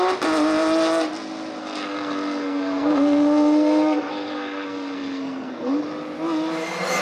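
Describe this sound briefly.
A succession of rally cars driven hard through tight tarmac hairpins, engines revving up and dropping back with each gear change and lift.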